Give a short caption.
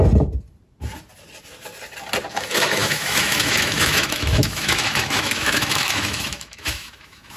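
A wire whisk beats a runny filling in a ceramic bowl, in short spells, among clinks and knocks of utensils and dishes on a wooden table.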